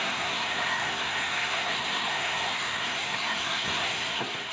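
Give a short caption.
Sawmill saw running and cutting lengthwise through a squared, debarked meranti log as the log carriage rolls along its rails. The saw noise is steady and high, easing and changing briefly a few times.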